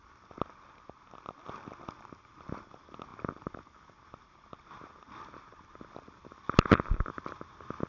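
Hose-stream water spray striking a helmet-mounted camera in irregular clicks and taps over a steady hiss, with a loud cluster of knocks about six and a half seconds in.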